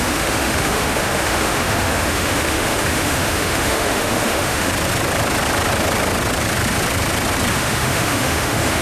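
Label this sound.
helicopter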